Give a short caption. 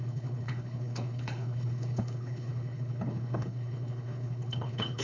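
Chopped garlic sizzling in hot corn oil in a stainless steel saucepan, stirred with a wooden spoon that clicks and scrapes against the pan.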